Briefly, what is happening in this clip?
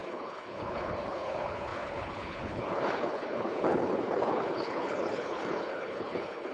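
Airbus A320 jet engines running as the airliner rolls along the runway.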